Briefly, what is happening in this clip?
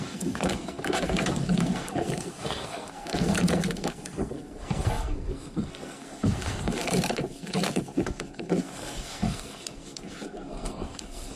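Irregular clicks, knocks and rattles of crayfish traps and their line being handled at the side of a small boat, the line running over a metal line roller.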